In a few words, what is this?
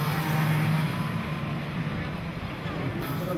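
kart engine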